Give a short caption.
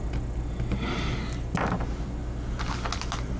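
Computer keyboard typing.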